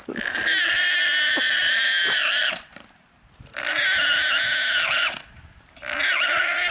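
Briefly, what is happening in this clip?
Llama calling loudly at close range.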